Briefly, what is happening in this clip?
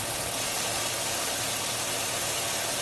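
Chevrolet Silverado pickup engine running, heard close to the serpentine belt and pulleys as a steady, even whooshing noise.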